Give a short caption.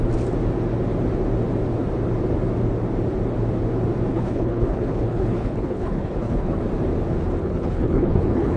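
Steady road and tyre noise inside the cabin of a Lexus RX 450h cruising on an expressway: a continuous low drone. A few brief thumps stand out.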